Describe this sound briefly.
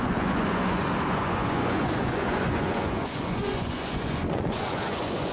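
Steady rumble of a ZiU-682 trolleybus on the move, heard from inside.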